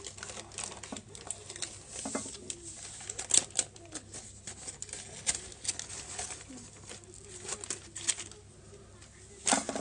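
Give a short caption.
Baking paper crinkling and rustling as hands peel it away from a baked cake and lift the cake out of a glass dish, with scattered sharp ticks.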